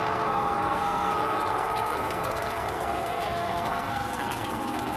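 Electric tubewell pump running with a steady hum and the rush of water through its iron delivery pipe and into a tank. The well is being run to flush its water clear.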